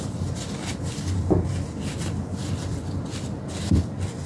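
Tissue paper rustling and crinkling as it is pulled apart and unwrapped by hand, with a dull thump about four seconds in.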